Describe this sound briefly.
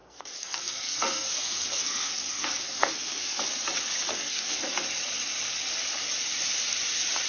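Shrimp and sliced mushrooms sizzling in a frying pan, with a wooden spoon clicking and scraping against the pan as they are stirred.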